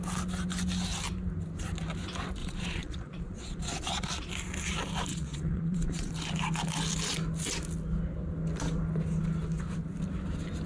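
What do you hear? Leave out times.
Fillet knife cutting a flounder fillet off the rib bones: repeated rasping, crunching scrapes as the blade runs over the bones, with a few sharp clicks, over a steady low hum.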